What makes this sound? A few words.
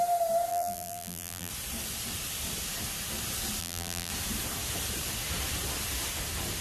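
steam locomotive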